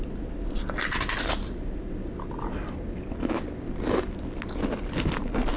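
A person bites into a dip-loaded Zapp's Hotter 'N Jalapeño kettle-style potato chip with one loud crunch about a second in, then chews it with softer, scattered crunches.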